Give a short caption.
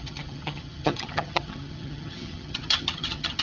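Computer keyboard keys clicking in scattered single presses.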